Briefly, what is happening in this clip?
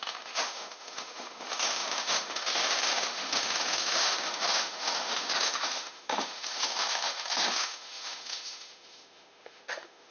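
Printed plastic film lid being peeled and pulled off a plastic strawberry punnet.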